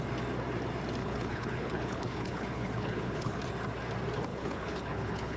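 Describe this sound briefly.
Zilker Eagle miniature train running along its track, heard from aboard: steady running noise with a low hum.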